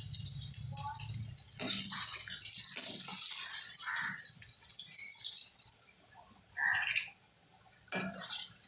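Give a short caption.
Batter-coated banana fritters deep-frying in a steel kadhai: hot oil sizzling and crackling, with a metal spoon knocking and scraping against the pan now and then.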